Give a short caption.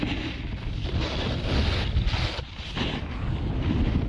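Wind buffeting the camera microphone while a snowboard's edges scrape and hiss across groomed snow in carved turns, the hiss swelling and dropping away a few times.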